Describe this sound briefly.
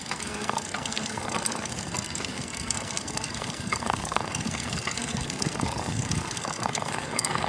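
Bicycle ride heard from a handlebar-mounted phone: wind rushing over the microphone and tyre noise on asphalt, with several short spells of rapid ticking.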